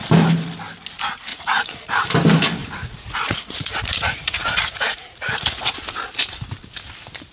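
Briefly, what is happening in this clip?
A dog working around a tree through grass and brush after a squirrel: steady rustling and crackling.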